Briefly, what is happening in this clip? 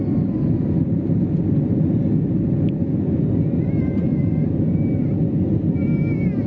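Jet airliner cabin noise in flight: the steady, loud rumble of the engines and airflow heard from a window seat.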